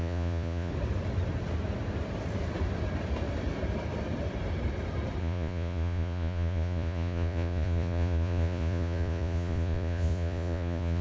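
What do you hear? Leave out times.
Freight cars of a manifest train (tank cars, boxcars, covered hoppers) rolling past close by: a steady loud rumble and clatter of steel wheels on the rails.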